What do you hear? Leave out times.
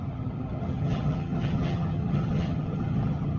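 Stadtbahn light-rail car heard from inside while running along the track: a steady low rumble of wheels and running gear.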